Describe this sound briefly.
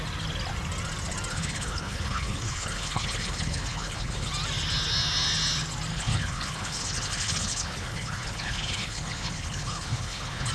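Marsh ambience of assorted small bird calls and rapid high trills.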